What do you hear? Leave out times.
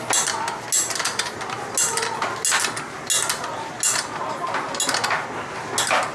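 A wrench tightening a motorcycle's rear axle nut.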